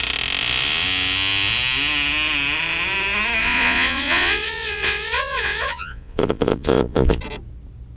Sound effects > Objects / House appliances
Old Wooden Door Creaking
Old Wooden Door from a closet. Creaking very slow.